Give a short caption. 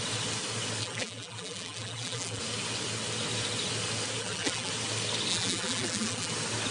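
Steady rush of water at a waterhole.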